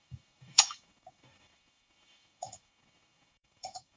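A few faint computer mouse clicks while a screen share is set up, the sharpest and loudest just under a second in and a quick pair near the end.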